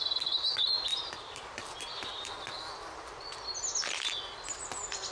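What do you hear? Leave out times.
High chirping calls in runs of short falling chirps.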